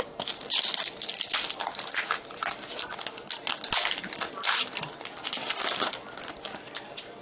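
Foil wrapper of a hockey trading-card pack being torn open and crinkled by hand, a dense run of irregular crackles that thins out near the end.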